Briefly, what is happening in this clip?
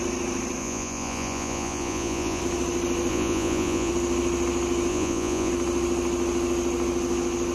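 Computerized pattern sewing machine stitching leather.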